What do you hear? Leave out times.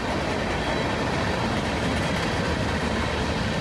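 Freight cars of a long 153-car mixed manifest train rolling past.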